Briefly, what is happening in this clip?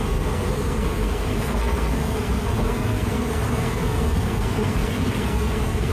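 A honeybee colony humming steadily from an open hive box.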